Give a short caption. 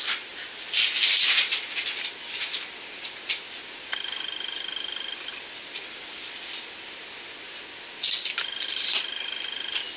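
Small clicks, taps and rustles from a mascara tube and wand being handled, with a few short soft hissing bursts.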